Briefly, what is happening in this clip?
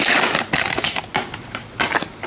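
Plastic wrapper of a Panini sticker packet being torn open and crinkled by hand: irregular crackling.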